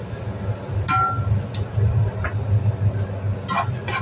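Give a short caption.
A spatula stirring minced garlic in oil in a stainless steel frying pan.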